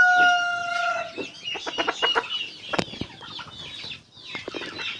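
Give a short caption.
Chickens clucking and chattering continually, with a rooster crowing.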